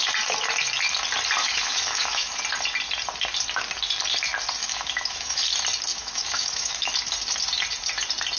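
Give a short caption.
Garlic cloves and a scotch bonnet pepper sizzling in hot vegetable oil, with scattered pops.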